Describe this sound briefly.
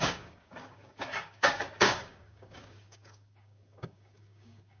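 Metal muffin tin clattering and scraping on the stovetop as it is handled with a cloth.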